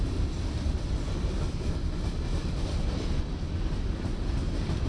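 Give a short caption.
Loaded covered hopper cars of a freight train rolling past slowly, at around 15 mph: a steady rumble of steel wheels on the rails.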